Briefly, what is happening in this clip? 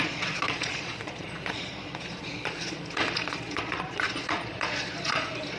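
A metal spoon clacking and scraping against a plastic tub while stirring masala-coated chicken pieces: irregular clicks and knocks, a few sharper than the rest.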